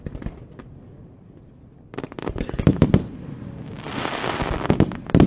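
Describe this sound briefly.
Aerial fireworks display.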